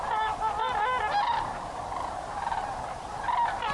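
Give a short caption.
A chorus of many large waterbirds calling at once: sandhill cranes' rolling, rattled calls mixed with goose-like honking. The calls overlap continuously and swell into louder clusters several times.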